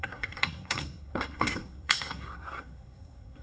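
Wooden ancient-Egyptian-style pin lock being worked: irregular sharp wooden clicks and clacks as the bolt is slid and the pins knock in and out.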